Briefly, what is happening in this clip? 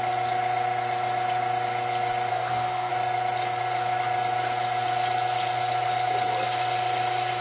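Izzo Alex espresso machine's pump running with a steady hum while a shot pours.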